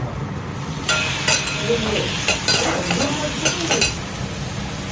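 Okonomiyaki sizzling on a steel teppan griddle while it is flipped with two metal spatulas. The sizzle gets louder about a second in, and the spatulas scrape and clack sharply against the griddle several times.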